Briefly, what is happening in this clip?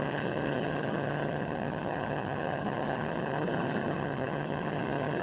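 Gauge 0 model diesel shunting locomotive running slowly along the track, a steady running noise with no pauses.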